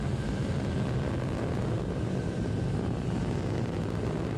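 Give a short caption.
Terran 1 rocket's first stage, its nine 3D-printed Aeon 1 methane-oxygen engines, firing during ascent: a steady, deep rumble. A faint steady high tone sits above it.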